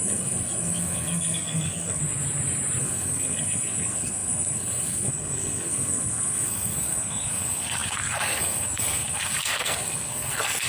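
Open-field ambience with a steady low rumble and a steady high hiss; from about eight seconds in, a run of rustles and crackles as grass and leaves are handled close to the microphone.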